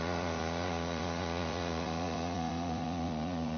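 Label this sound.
outboard motor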